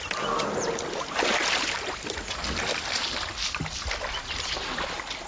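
Water splashing and sloshing around an elephant lying in water for its bath, with scattered small splashes and drips.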